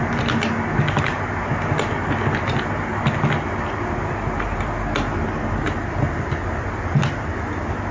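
Keys of a Casio scientific calculator being pressed by hand: faint, irregular single clicks as a calculation is keyed in.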